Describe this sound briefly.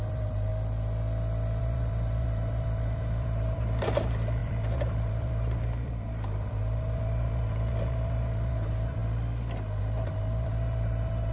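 SANY SY35U mini excavator's diesel engine running steadily at working throttle, with a steady whine over the low engine hum. A few sharp knocks come as the bucket scrapes and digs soil.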